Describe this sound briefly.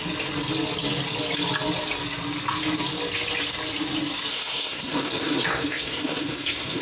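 Cold water running steadily from a kitchen tap into a stainless steel sink, splashing over a whole sea bass being rinsed and rubbed by hand, with a faint steady low hum under the water.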